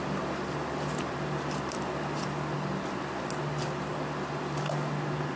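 Homemade glue slime being stretched and kneaded by hand, with faint sticky clicks and one sharper pop about four and a half seconds in, over a steady low hum.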